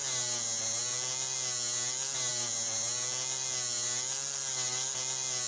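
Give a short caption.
Small DC motor of a homemade hand drill whining as its bit drills into plastic, with a steady hum and a high brush hiss.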